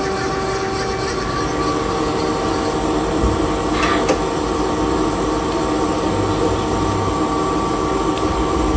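Doosan Lynx 220LSYA CNC lathe running, its sub-spindle turning under C-axis control: a steady machine hum with several steady whining tones.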